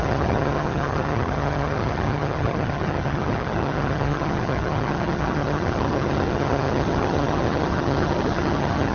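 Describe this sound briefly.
Volvo wheel loader's diesel engine running as it works beside a truck trailer.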